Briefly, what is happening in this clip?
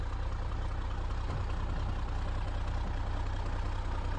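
Diesel engine of a piece of compact earthmoving equipment running loudly.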